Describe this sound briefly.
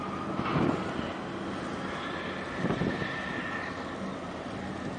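Wind buffeting the microphone at the waterside, with several sudden gust thumps over a steady low hum.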